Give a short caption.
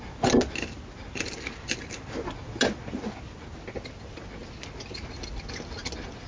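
Scattered light clicks and metallic knocks of a hand tool working in the bolt holes of a cast air-compressor crankcase as thread-repair inserts are screwed in.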